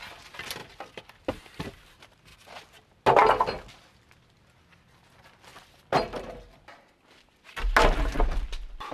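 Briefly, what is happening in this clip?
Hollow bamboo poles knocking and clattering against each other and the wooden platform as they are handled. The knocks are scattered.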